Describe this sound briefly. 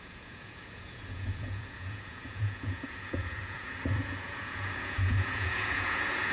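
Road traffic at an intersection: a low, steady rumble of waiting cars.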